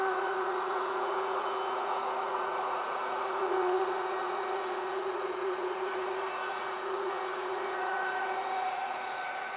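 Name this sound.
router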